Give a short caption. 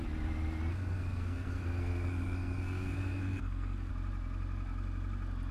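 Kawasaki ZX-10R inline-four engine heard from the rider's seat, its revs rising and falling again and again as it pulls away and eases off at street speeds.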